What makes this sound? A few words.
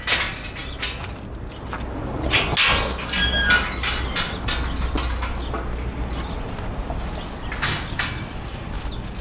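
bird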